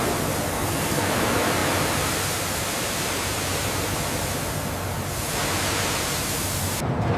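Steady, loud rushing noise over a low, even machine hum; the rushing cuts off near the end while the hum continues.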